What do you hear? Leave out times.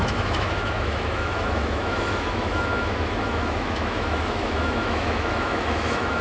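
Shantui crawler bulldozer's diesel engine running steadily under load as it pushes soil, with a strong low drone and the clatter of its steel tracks.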